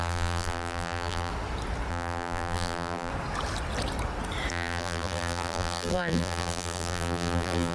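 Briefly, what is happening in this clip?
Lake water lapping and sloshing close to a camera held just above the surface, mixed with wind on the microphone, a steady wash with no sharp events.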